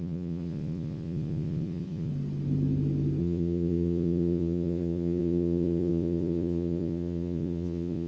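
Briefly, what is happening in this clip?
Large hanging gongs played softly, giving a low, sustained hum full of overlapping tones.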